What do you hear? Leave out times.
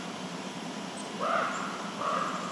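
Crow cawing.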